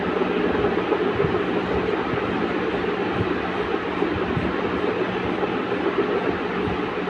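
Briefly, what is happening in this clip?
Steady rushing hum of a running machine with a low steady tone in it. Large fabric scissors cut through cotton cloth under it, with a few faint knocks.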